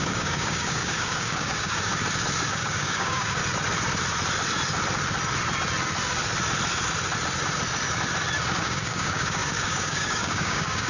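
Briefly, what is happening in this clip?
Band saw running steadily while cutting along a curve through a thick wooden plank, sawing out a curved chair leg.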